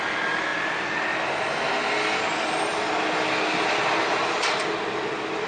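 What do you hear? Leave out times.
City transit bus pulling away and driving off, its engine running over steady street traffic noise.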